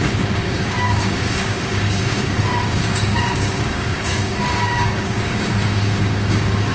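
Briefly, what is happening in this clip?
Tank cars of a Union Pacific manifest freight train rolling past close by, with a steady rolling noise of wheels on rail.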